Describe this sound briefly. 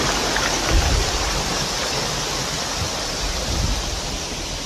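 Mountain stream rushing over rocks in small rapids, a steady hiss of white water.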